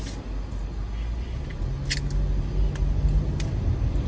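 Low steady rumble inside a car's cabin, with a faint hum joining in a little under two seconds in and a few faint clicks.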